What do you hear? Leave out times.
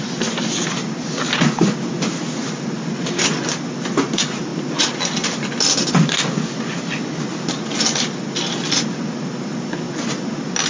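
LEGO bricks being handled: irregular sharp clicks and clatters of small plastic pieces picked from a loose pile, set down on a wooden table and snapped together.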